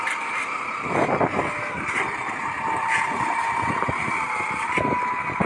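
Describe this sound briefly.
XCMG wheel loader's diesel engine running under load.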